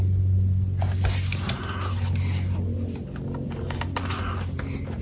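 Scattered light clicks and taps of small plastic and metal parts being handled while fitting a sway bar to an RC truck's rear suspension, over a steady low hum.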